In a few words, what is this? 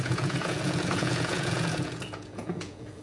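sewing machine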